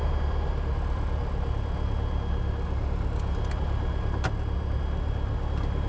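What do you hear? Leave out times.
Robin DR400's four-cylinder piston engine running at low power as the aircraft taxis after landing: a steady low drone.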